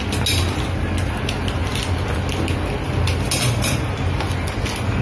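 A small spoon clinking and tapping as dried herbs are sprinkled from it into a frying pan of sauce: scattered light clicks, with a few louder clinks about half a second in and around three and a half seconds in, over a steady low hum.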